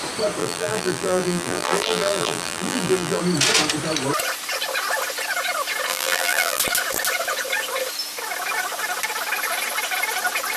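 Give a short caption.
Crankcase parts of a McCulloch Mac 140 chainsaw being handled on a workbench during reassembly.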